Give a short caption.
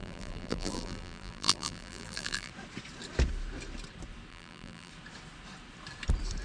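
Small clicks and rattles inside a stopped car.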